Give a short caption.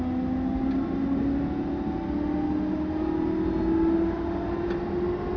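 JR 211 series 5000-subseries electric train's traction motors whining and rising slowly and steadily in pitch as the train accelerates, heard inside the motor car over a steady low rumble of the running gear.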